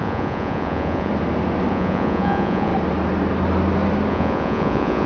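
Steady outdoor noise with a low vehicle engine hum that swells from about a second in and stops about a second before the end.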